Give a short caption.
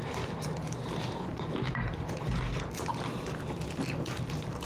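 Close-up chewing and biting of crispy fried chicken wings, with irregular crunchy clicks throughout.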